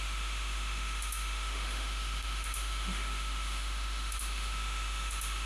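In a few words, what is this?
computer mouse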